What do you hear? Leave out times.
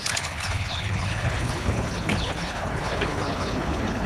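Town traffic heard from a moving bicycle.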